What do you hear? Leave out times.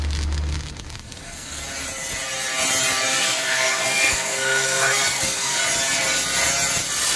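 Angle grinder grinding the welded sheet-steel body panels of a tipper truck body.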